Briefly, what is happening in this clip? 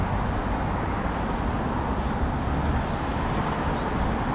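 Steady road traffic noise: cars running along a wide multi-lane city road beside the sidewalk, a constant low rumble and tyre hiss with no single vehicle standing out.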